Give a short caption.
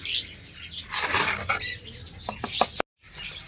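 Small birds chirping and twittering.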